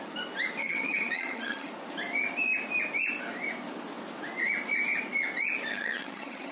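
Cockatiel singing: four phrases of quick whistled notes that rise and fall, with short pauses between them. A steady low hum runs underneath.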